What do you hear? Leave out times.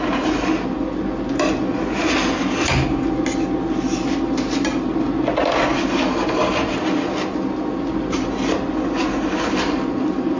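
Metal scraper scraping thin frozen ice cream across a chilled steel plate as it curls it into rolls, with sharp clicks of the blade striking the plate.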